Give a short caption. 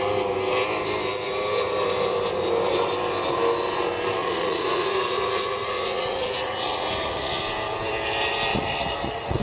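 Racing hydroplanes' engines running hard at high revs, a steady whine whose pitch drifts slowly up and down as the boats race past.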